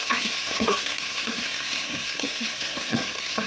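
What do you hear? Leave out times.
Chicken pieces frying in a metal pot with a steady sizzle.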